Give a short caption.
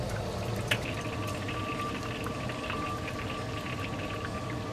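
Braised snacks deep-frying in a wok of hot oil: a steady sizzle, with metal tongs and a perforated skimmer clicking sharply against the wok again and again, over a steady low hum.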